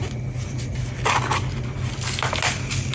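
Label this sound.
paper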